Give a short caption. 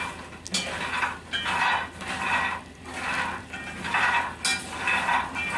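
Peanuts being stirred as they dry-roast in a pan.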